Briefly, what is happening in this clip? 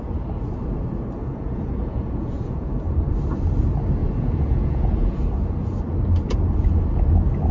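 Steady low road rumble of a car driving, heard from inside the car.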